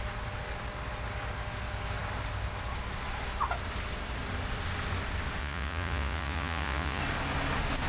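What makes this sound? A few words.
engine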